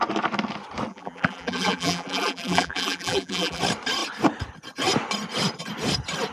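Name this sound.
hoof rasp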